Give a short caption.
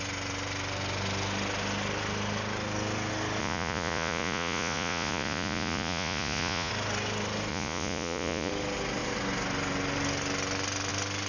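Walk-behind rotary lawn mower's small engine running steadily while cutting grass, fed by a fuel-vapor system rather than a normal carburettor. Its pitch shifts slightly with the load.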